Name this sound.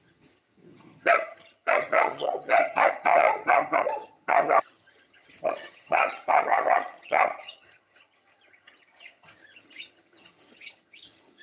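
dog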